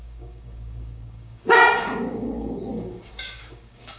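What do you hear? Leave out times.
Hand planing bamboo rod strips in a steel planing form: a few short plane strokes and the handling of metal tools.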